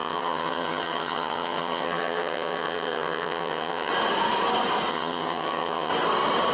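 Indoor swimming pool ambience: a steady wash of water noise from swimmers, echoing in the tiled hall, with no distinct strokes or splashes standing out.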